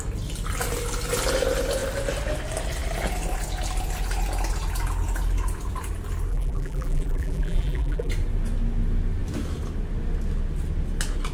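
Water poured from a steel electric kettle into a plastic shaker bottle, its pitch rising steadily as the bottle fills, over a steady low hum. Near the end come a few sharp clicks as the lid goes onto the shaker.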